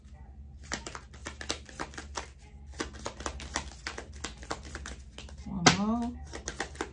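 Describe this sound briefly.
A stack of paper letter cards being shuffled by hand: a long run of quick, irregular card flicks and clicks.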